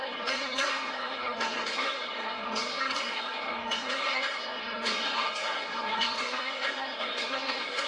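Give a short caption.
Church bells swinging in a semi-plenum peal.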